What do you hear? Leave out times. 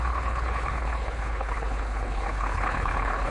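Off-road vehicle engines running in snow.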